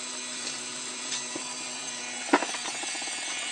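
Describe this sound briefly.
Steady hum of a vacuum pump drawing down the bag over a carbon fibre layup.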